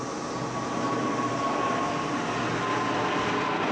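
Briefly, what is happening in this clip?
Six Blue Angels F/A-18 Hornet jets flying over in formation: a steady jet roar that grows louder, with a high whine that slowly drops in pitch.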